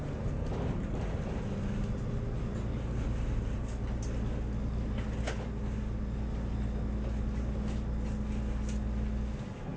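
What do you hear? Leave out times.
Running noise heard inside a Taiwan Railway Tze-Chiang diesel multiple unit (DMU2900/3000 type) under way, with scattered clicks from the track.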